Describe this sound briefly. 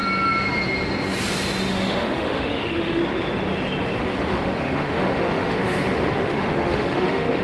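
New York City subway train on the 3 line running at the station platform.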